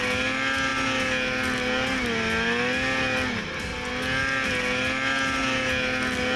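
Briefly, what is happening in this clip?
Snowmobile engine running hard at high revs while riding, its pitch wavering and dipping briefly several times as the throttle is eased and reopened.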